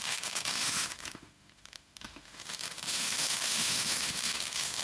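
Clear plastic bag crinkling and rustling as it is handled, pausing for about a second near the middle before starting again.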